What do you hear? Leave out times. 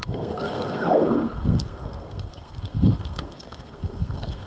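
Humpback whale exhaling at the surface.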